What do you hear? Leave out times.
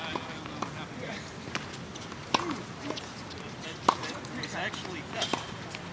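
Outdoor tennis-court ambience: faint, indistinct talk with scattered sharp knocks of tennis balls being struck and bouncing, at irregular intervals.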